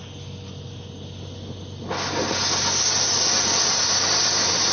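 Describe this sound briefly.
Oxy-fuel cutting torch cutting through a steel bed-frame rail.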